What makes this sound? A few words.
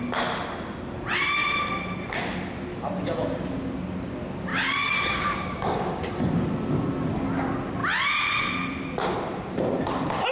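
taekwondo yell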